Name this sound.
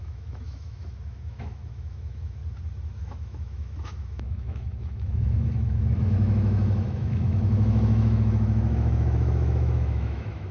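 pickup truck engine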